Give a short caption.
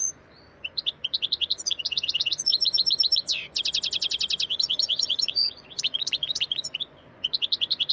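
European goldfinch singing.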